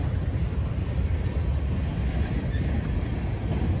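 Freight train's tank cars rolling past at close range: a loud, steady rumble of steel wheels on the rails.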